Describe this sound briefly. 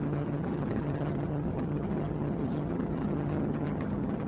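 Atlas V rocket's RD-180 first-stage engine running during ascent, heard as a steady low rumble, about half a minute after liftoff.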